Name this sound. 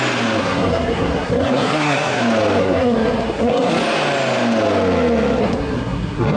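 car engine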